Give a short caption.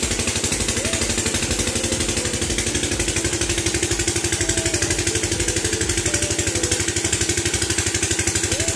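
An engine running steadily at idle, with a fast, even pulsing and no change in speed.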